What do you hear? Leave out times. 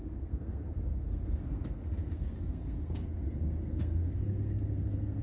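Car engine and road noise heard from inside the moving car: a steady low drone whose pitch steps up and down a few times as the engine speed changes.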